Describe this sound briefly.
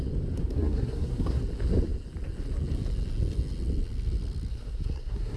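Mountain bike descending a rocky dirt trail, heard from a handlebar-mounted action camera: a steady heavy rumble of wind buffeting the microphone and tyres running over dirt and rock, broken by frequent sharp knocks and rattles from the bike over bumps.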